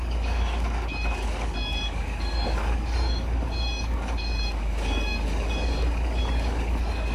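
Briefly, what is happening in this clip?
Tractor-trailer truck's reversing alarm beeping repeatedly in short high beeps over the steady low running of its diesel engine as the rig is manoeuvred.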